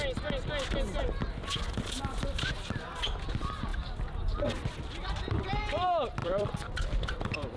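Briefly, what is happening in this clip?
Pickup basketball on an outdoor court: a basketball bouncing off the court surface again and again, with players' shoes on the court and voices calling out through the play.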